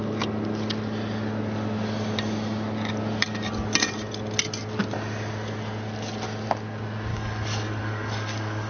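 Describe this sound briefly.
Metal fork and tongs clinking and scraping against a cast-iron Dutch oven as tender smoked chuck roast is pulled apart. The clinks are scattered.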